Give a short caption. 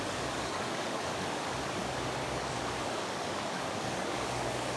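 River water rushing steadily over a low stepped weir, a constant close wash of white water.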